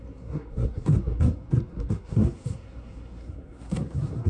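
Utility knife cutting through corrugated cardboard: a series of short scraping strokes, several in quick succession, then a pause and another stroke near the end.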